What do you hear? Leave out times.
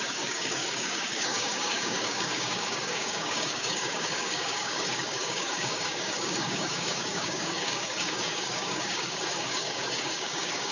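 Steady rain falling on a tiled roof, a dense even hiss with faint scattered ticks of drops.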